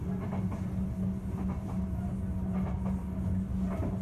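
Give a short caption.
Sotetsu 8000 series electric train with Hitachi GTO-VVVF drive running along at a steady pace. A constant low hum carries through, with clicks from the wheels and track recurring throughout.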